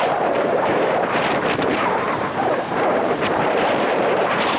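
Freight train's covered hopper cars rolling slowly past, a steady rumble and rattle of wheels on the rails, with some wind on the microphone.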